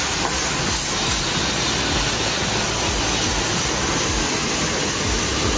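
High-pressure washer jet spraying water onto a car, a loud steady hiss.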